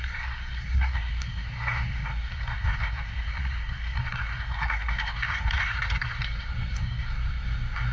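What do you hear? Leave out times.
Concrete pump truck running: a steady low engine rumble.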